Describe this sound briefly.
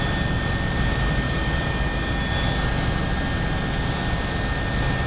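Cabin noise inside an Agusta A109BA helicopter in flight: its twin turboshaft engines and rotor make a steady low rumble, with a constant high whine on top.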